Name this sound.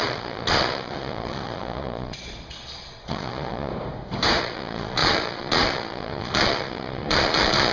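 gunshot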